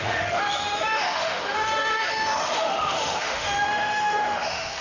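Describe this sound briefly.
Basketball game in a gym: a ball bouncing on the hardwood floor amid indistinct shouting from players and spectators, all echoing in the large hall.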